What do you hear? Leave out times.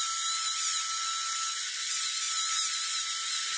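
TIG welding arc on thin sheet steel: a steady, high-pitched buzzing hiss.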